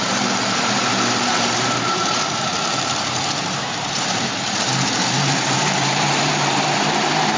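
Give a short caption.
Monster truck engine running, its pitch shifting up and down, over a steady crowd din in a large indoor arena.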